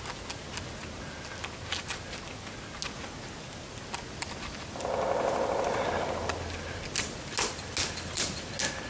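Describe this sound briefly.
Metal climbing gear on a trad climber's harness rack clinking.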